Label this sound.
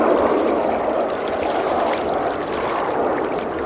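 jet engine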